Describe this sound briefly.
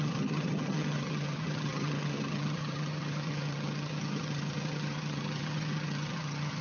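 Walk-behind gas snowblower running steadily under load while throwing snow, its engine a constant hum.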